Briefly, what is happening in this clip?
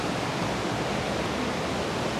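Steady rush of a forest waterfall and the stream below it, an even hiss of falling and flowing water.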